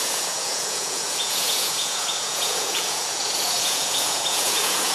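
Steady outdoor insect chorus, a continuous high buzz with faint short chirps repeating several times a second.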